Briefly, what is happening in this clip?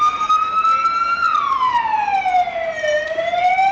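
Emergency-vehicle siren wailing loudly.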